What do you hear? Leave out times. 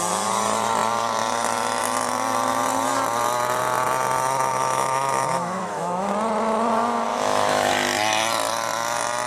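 Small two-stroke petrol engine of an HPI Baja SS 1/5-scale RC buggy, a tuned OBR engine being run in. It holds a fairly steady speed, dropping off and rising again several times.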